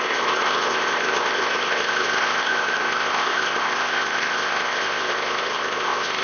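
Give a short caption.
DJI Avata 2 FPV drone's motors and propellers whirring.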